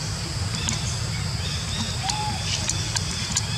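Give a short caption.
Outdoor ambience: a steady low rumble under a steady high hiss, with a few sharp clicks.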